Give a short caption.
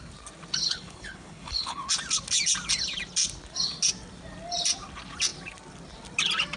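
A flock of budgerigars chirping and chattering in short, high calls scattered throughout.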